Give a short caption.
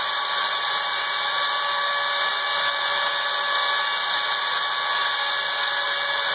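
Homemade CNC router milling a white plastic plate.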